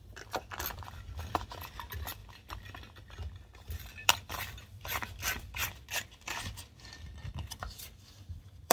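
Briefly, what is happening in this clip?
A plastic voltage detector pen being handled on a stone countertop: faint rubbing, scraping and small clicks.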